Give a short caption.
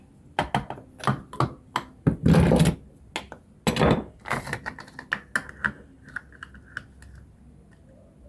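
Small toy kitchen pieces being handled: irregular clicks, taps and knocks in short clusters, with pauses between them.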